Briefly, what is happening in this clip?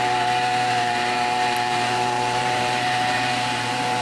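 Tanaka TRB24EAP handheld leaf blower's 23.9cc two-stroke engine running steadily at one unchanging pitch, with the rush of air from the nozzle.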